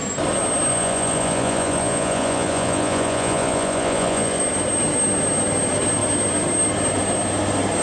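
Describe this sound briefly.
Helicopter turbine engines running.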